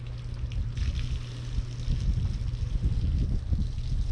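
Water from a hose running and splashing onto a wet wooden deck.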